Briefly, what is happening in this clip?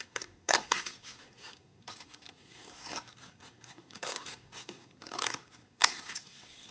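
Scissors snipping through a paper plate, a series of crisp cuts in short runs with brief pauses between them.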